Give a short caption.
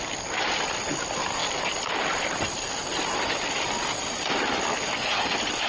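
Steady high-pitched calling of insects.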